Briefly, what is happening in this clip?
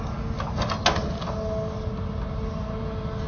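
Hitachi hydraulic excavator's diesel engine running steadily with a constant hum while the machine digs wet mud.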